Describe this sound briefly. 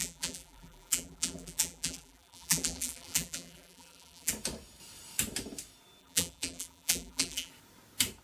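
Hand ratchet wrench clicking in irregular short bursts, with metallic clinks of socket and steel, as the final drive cover bolts on the belt side of a GY6 scooter engine are run in.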